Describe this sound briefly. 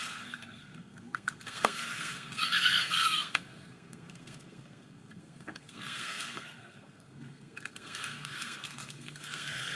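Handheld electric heat gun blowing steadily as it heat-shrinks clear plastic film onto a motorbike lamp lens.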